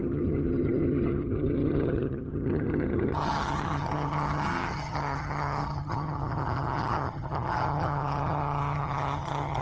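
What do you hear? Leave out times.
Engines of off-road trucks revving and running, rising and falling in pitch, over a constant heavy low rumble.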